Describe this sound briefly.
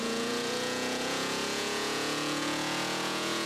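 355-cubic-inch small-block Chevy V8 pulling under load on an engine dyno, sweeping from 2500 toward 4800 rpm, its pitch climbing steadily throughout. It runs smooth, like a sewing machine.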